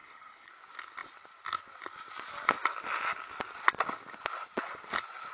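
Skis sliding and scraping over packed groomed snow as a skier sets off downhill, with irregular clicks and scrapes of the skis and edges that grow busier after the first couple of seconds.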